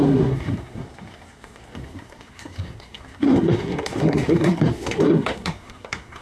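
Switched-off stick blender being stirred through thick soap batter in a plastic bucket: irregular clicks and knocks of the blender head against the bucket, with wet sloshing. A short burst comes right at the start, and a busier run of knocks and sloshing about three and a half seconds in.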